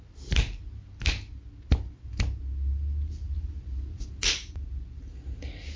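A headset microphone being handled: five sharp clicks and knocks in the first four and a half seconds, over a low rumble.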